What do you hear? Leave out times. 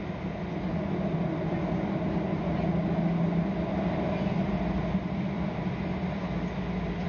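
Jet airliner cabin noise while taxiing: a steady engine hum and rush with a low drone, swelling slightly a couple of times as the engines work.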